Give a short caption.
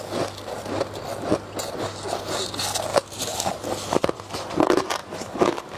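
Chunks of freezer frost being bitten and chewed close to a clip-on microphone: a rapid, irregular run of crisp crunches over a low steady hum.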